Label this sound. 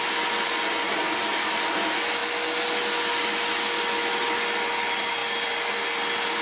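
vacuum cleaner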